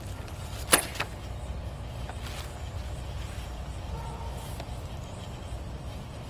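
A metal PTO driveshaft and its universal-joint yoke being handled: one sharp clack about a second in, a lighter one just after, and a couple of faint knocks later, over a steady low rumble.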